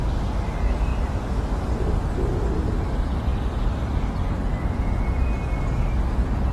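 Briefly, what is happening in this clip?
Outdoor ambience: a steady low rumble with a few faint, short, high bird calls.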